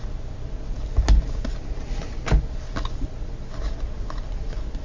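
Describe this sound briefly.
Trading cards, Panini Contenders football cards, being shuffled and flipped through by hand: soft sliding of card stock with a few light clicks and taps.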